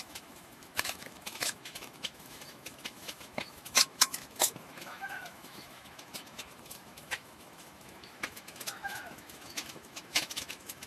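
Irregular light clicks and knocks of a wooden spoon and containers against a metal tray as spices are taken up and added to raw ground meat, with a louder cluster of knocks around the middle. Two faint, short bird calls are heard, one just after the knocks and one near the end.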